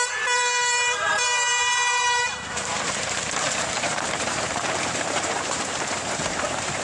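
Air horn sounding the start of a 5K road race: three loud, steady blasts run almost together over about three seconds. After it stops, the shuffling patter of a large field of runners' shoes on the road takes over, mixed with crowd noise.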